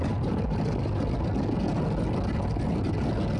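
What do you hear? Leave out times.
Airliner's jet engines running at high power on the takeoff roll, heard from inside the cabin as a steady, loud noise with a deep rumble underneath and a faint steady whine.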